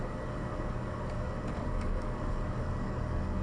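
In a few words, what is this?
mouse click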